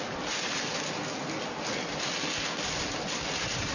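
Clear plastic bag crinkling and rustling as it is handled, a dense, steady run of crackles.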